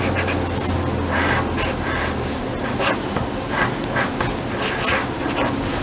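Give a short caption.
Pen drawing on paper: faint, irregular short scratching strokes as lines of a valve symbol are sketched.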